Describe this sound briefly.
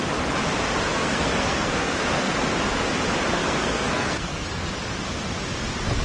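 Steady rushing of a mountain river over boulders and shallow rapids below a waterfall.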